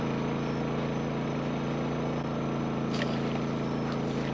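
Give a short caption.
Steady, unchanging motor hum aboard a bowfishing boat, running through the whole stretch. A few brief sharp clicks stand out over it.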